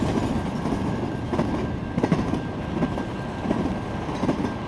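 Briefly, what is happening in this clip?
Intermodal freight train's cars rolling past: a steady rumble and rattle of wheels on rail, beating regularly as the trucks cross rail joints, with a thin steady high tone over it.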